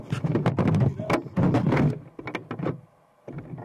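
Close rattling and knocking of a radio-controlled car and the camera mounted on it as it jolts along, dropping away briefly about three seconds in.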